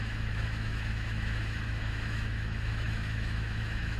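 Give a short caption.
An inflatable tender boat running steadily at speed: its engine drones under the rush of water and spray along the hull and wind over the boat.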